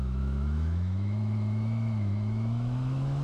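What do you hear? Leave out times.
BMW K1600B's inline-six engine pulling away under acceleration: its pitch dips briefly.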